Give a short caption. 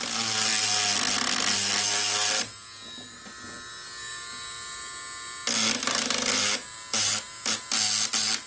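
Dremel rotary tool running with a steady high whine, grinding down the over-long rail ends of model railroad track.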